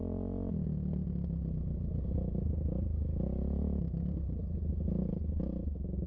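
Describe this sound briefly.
Yamaha YZ450F's single-cylinder four-stroke engine under way in a race.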